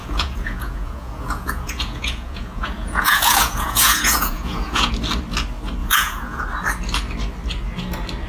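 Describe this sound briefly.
Teeth biting into frozen green ice cups studded with small beads.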